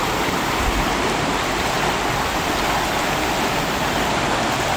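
Steady rushing of flowing water, even throughout with no distinct events.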